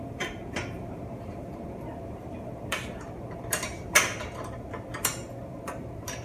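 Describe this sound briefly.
Irregular metallic clinks and taps of hand tools and bicycle parts being handled while a mountain bike is taken apart, over a steady low hum.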